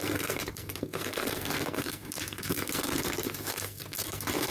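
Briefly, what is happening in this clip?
Plastic snack bag of cracker sticks crinkling and crackling steadily as it is handled and pulled open.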